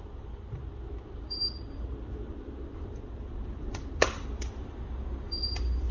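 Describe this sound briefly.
Small sharp clicks and taps of hand tools working on a smartphone being opened for repair.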